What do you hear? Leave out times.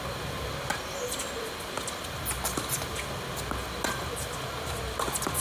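Tennis balls struck by rackets and bouncing on a hard court: a string of sharp pops at uneven intervals.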